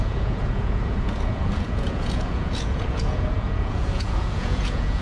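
Large knife cutting along a yellowfin tuna carcass, with a handful of short sharp clicks, over a steady low rumble of background noise.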